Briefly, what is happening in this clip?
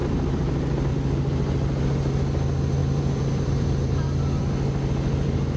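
Helicopter engine and rotor noise heard from inside the cabin in flight: a loud, steady drone with a strong low hum.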